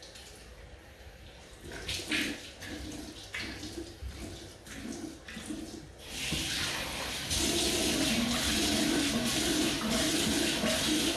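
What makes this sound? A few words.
faucet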